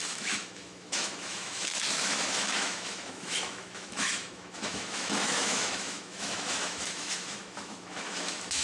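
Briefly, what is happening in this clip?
Bubble wrap and plastic packing rustling and crinkling as parts are pulled out of a cardboard box, with scattered sharp clicks and light knocks.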